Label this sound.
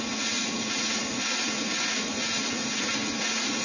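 welder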